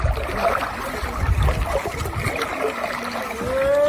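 Water lapping and splashing as a paddle strokes through a river from a small paddled craft, over an irregular low rumble. A short rising tone sounds near the end.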